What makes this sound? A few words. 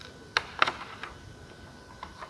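book pages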